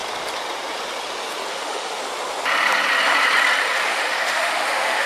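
Electric motors and gearboxes of radio-controlled trucks whirring as one truck tows another on a strap. A steady whir that turns suddenly louder and higher about two and a half seconds in.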